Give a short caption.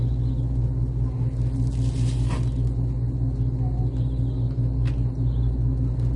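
Steady low mechanical hum, unchanging throughout.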